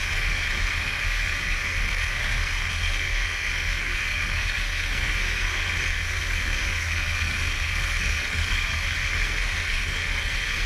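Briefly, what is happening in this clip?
Snowmobile engine running steadily while the sled rides along a packed trail.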